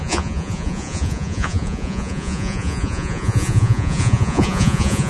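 Low, steady rumble of road traffic, a motor vehicle growing louder in the second half as it passes, with a few light clicks over it.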